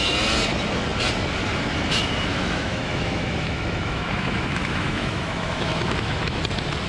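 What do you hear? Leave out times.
Motorcycle engine running under way, mostly buried under loud, steady wind noise on the microphone.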